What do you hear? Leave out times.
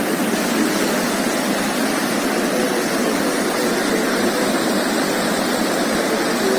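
Whitewater mountain river rushing over boulders: a steady, unbroken noise.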